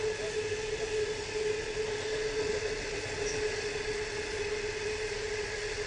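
Long ore train's wagons rolling past on the rails, a steady running noise with a continuous whine held at one pitch.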